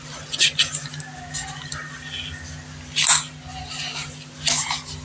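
A few faint clicks and light metal-on-plastic knocks as a drill bit is worked loose and pulled out of a rotary hammer drill's keyless chuck. The sharpest click comes about three seconds in, with a few more near the end, over a faint steady hum.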